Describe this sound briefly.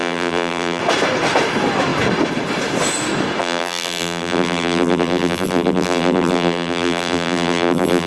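Suburban passenger train's wheels running over the rails, heard from aboard, with a clickety-clack rattle and a few brief high wheel squeals.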